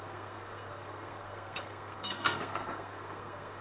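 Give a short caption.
Metal spatula and spoon clinking and scraping against a steel kadai as sugar is added to chilli chicken and stirred in: a handful of sharp, irregular clinks over a steady low hum.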